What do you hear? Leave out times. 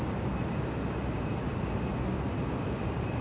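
Steady rumble of a Nishi-Kyushu Shinkansen N700S train running at speed, heard inside the passenger car.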